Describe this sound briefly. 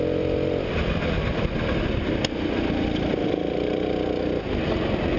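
Sodi rental go-kart engine heard onboard at racing speed, its note rising as it accelerates along the straights and falling back as it lifts for corners, over and over. Several times the engine is covered by a brief burst of rushing, rattling noise.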